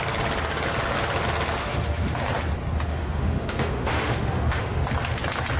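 Simulated machine-gun fire from airshow battle pyrotechnics: a dense, rapid rattle of shots with short lulls, over a low steady drone.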